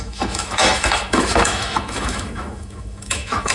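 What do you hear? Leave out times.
Plastic clicking and rustling as a zip tie is worked through an RC car's plastic inner fender and chassis.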